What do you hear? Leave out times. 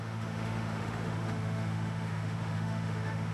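Seafront land train's road engine running steadily while it tows the carriages, heard from an open carriage: a constant low drone with a hiss of road noise over it.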